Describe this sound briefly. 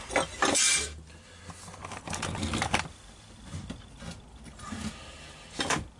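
Hand saw cutting through a wooden board.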